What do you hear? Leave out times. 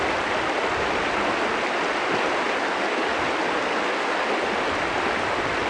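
Shallow, rocky river running over stones: a steady, even rush of water.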